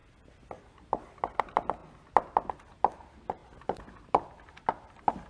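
Chalk writing on a blackboard: an irregular run of sharp taps and short strokes, starting under a second in.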